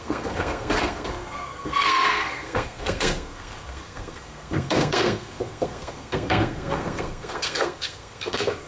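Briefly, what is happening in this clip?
Wooden kitchen cupboard doors and drawers being opened and shut, with a string of knocks and clatters from things being handled.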